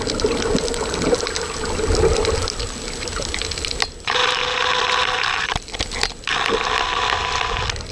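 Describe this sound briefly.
Underwater ambience from a snorkeler's camera.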